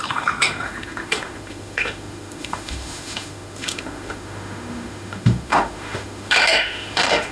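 Boiling water poured from a glass onto fine bulgur in a metal tray, splashing and trickling softly. About five seconds in, a metal spoon starts stirring, knocking and scraping sharply against the tray two or three times a second.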